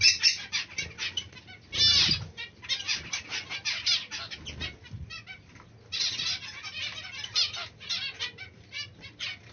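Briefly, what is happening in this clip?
Small flock of zebra finches chattering, many short repeated calls overlapping without pause.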